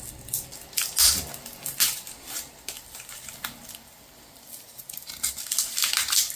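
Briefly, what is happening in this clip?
Sharp clicks and scrapes as a knife cuts into the thin plastic casing around a dense wheat ration bar.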